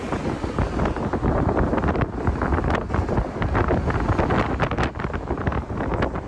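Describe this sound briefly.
Wind buffeting the microphone in a moving Scania multi-axle coach, over the low running noise of the bus on the road.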